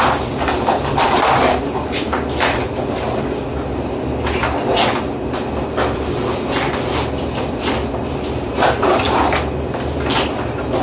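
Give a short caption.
Foam darts being pushed by hand into Nerf blasters' drum and magazine: scattered light plastic clicks and rattles at an uneven pace.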